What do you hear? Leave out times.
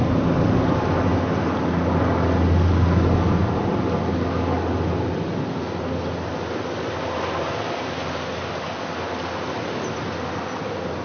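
Leonardo AW139 twin-turboshaft helicopter flying away after takeoff: rapid rotor blade beat with a high turbine whine, fading steadily as it recedes.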